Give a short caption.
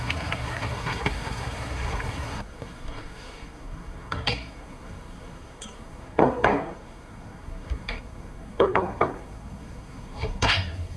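A sequence of kitchen sounds.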